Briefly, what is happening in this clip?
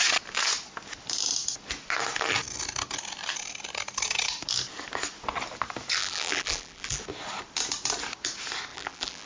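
Paper and washi tape handled up close: a dense run of short rustles, crinkles, clicks and scrapes, with several longer, louder crackling spells.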